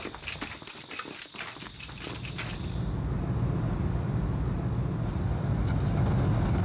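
A squad of soldiers marching off, boots and carried gear clattering in a quick, uneven run of knocks and rattles. About two and a half seconds in this gives way to a steady low rumble, which gets louder near the end.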